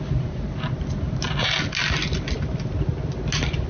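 Small plastic toy pony being worked free of its clear plastic packaging: a few faint crinkles and clicks of plastic, the loudest a little under two seconds in.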